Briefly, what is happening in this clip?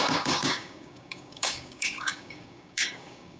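Eggs being cracked and whisked in a bowl: scattered sharp clinks and taps of shell and utensil against the bowl.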